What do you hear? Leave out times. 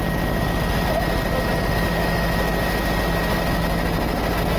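Steady engine drone heard inside the cabin of a small aircraft in flight, an even roar with a few constant whining tones above it.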